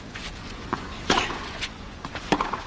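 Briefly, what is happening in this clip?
Tennis rally on a clay court.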